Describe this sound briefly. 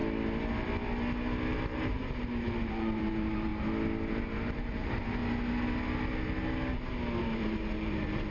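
Honda S2000's four-cylinder engine heard from inside the cabin under hard track driving.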